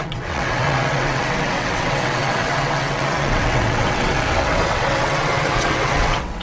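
Boat engine idling steadily under a haze of wind noise. A deeper low rumble comes in about halfway through and drops out near the end.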